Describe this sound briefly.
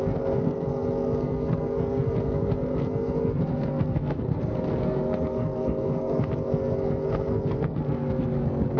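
Yamaha R1M's crossplane inline-four running through an SC Project exhaust, heard from on board while riding. The engine note holds steady, drops in pitch several times as the gears change.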